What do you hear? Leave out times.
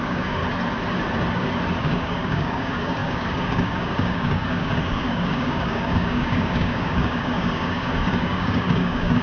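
Miniature ride-on railway train running along its track, heard from on board: a steady running noise of the wheels on the rails that keeps up without a break.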